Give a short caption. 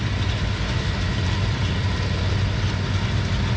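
John Deere CH570 sugarcane harvester and Isuzu Deca 320 cane truck working side by side: heavy diesel engines running steadily under load, with a thin steady whine above the engine note. The sound grows slightly louder as the machines come closer.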